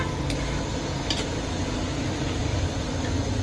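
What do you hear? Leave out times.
Metal ladle stirring chicken in an aluminium pot, scraping and clinking against the pot a few times, over a steady low hum and traffic-like background noise.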